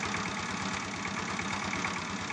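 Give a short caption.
Small battery-powered DC motor of a homemade toy tractor running steadily, a fast, even ticking whir.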